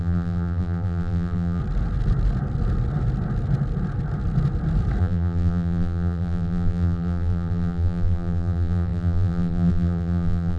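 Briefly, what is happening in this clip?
Wind buffeting the microphone of a camera on a moving road bicycle: a steady low rumble.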